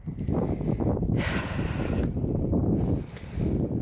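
Wind buffeting the camera microphone as a steady low rumble. A louder hiss comes about a third of the way in and lasts under a second.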